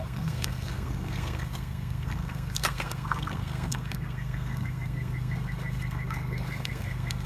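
Kayak paddling: water dripping and splashing off the paddle with a few sharp knocks, over a steady low rumble. From about halfway in, a bird repeats a short rising note about five times a second for a few seconds.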